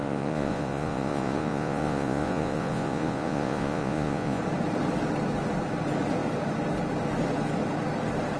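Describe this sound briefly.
Steady cab noise of a semi truck driving at highway speed: the diesel engine's drone mixed with tyre and road noise, heard from inside the cab.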